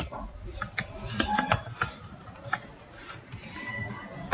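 Computer keyboard being typed on: irregular, unevenly spaced key clicks as a few characters are entered.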